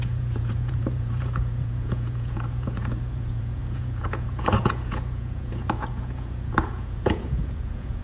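Metal spoon scraping and tapping against a cheese carton and plastic bowl as soft white cheese is scooped out, a handful of short clicks and scrapes with the loudest cluster about five seconds in. A steady low hum runs underneath.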